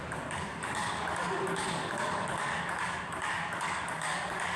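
Table tennis ball clicking against the table and the bats in a string of short, sharp clicks, roughly three a second.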